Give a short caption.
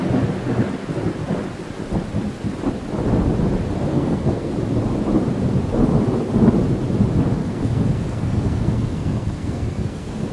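Thunder over steady rain.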